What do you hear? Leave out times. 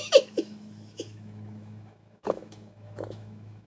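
A man laughing in several short, breathy bursts and chuckles, with pauses between them.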